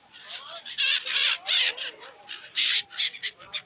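A flock of gulls calling harshly in loud bursts, the loudest a second or so in and again near three seconds, with people's voices mixed in.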